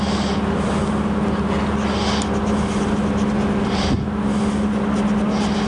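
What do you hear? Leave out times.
A steady low mechanical hum, like a large engine running without a break.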